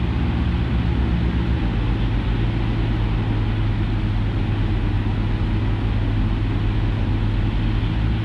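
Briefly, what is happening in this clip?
Cessna 152's Lycoming O-235 four-cylinder engine throttled back on final approach, heard inside the cabin as a steady low drone mixed with propeller and airflow noise.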